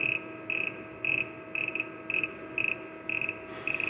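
A short, high, buzzy chirp repeating evenly about twice a second, over a steady electrical hum.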